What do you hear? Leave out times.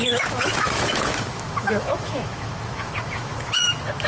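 A flock of young Cornish Cross broiler chickens making short, high peeping and squawking calls throughout.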